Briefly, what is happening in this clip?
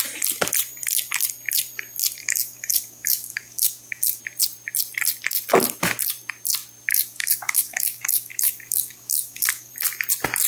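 Macaque's mouth noises close to the microphone.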